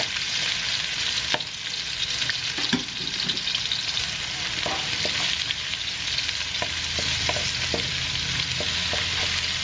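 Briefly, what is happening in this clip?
Ginger, garlic and onion sizzling in hot oil in a pan while being stirred, with scattered ticks and a few sharp clicks of the utensil on the pan.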